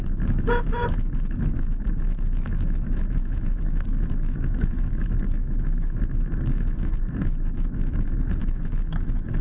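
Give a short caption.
Electric 8 mph mobility scooter driving steadily over tarmac: a constant low rumble with a faint steady whine.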